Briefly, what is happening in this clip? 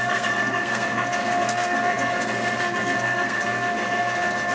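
Electric tomato-straining machine's motor running with a steady whine as boiled tomato pulp is forced through it and comes out as liquid sauce.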